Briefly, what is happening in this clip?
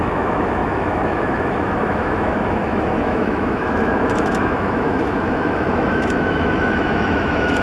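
Boeing 747SP's four jet engines running steadily through touchdown and the landing roll.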